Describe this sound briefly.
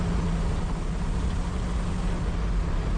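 Bus engine running at a steady drone under rumbling road noise, heard from inside the driver's cab.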